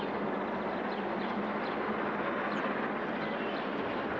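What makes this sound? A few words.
steam train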